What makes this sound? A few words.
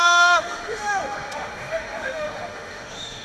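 shout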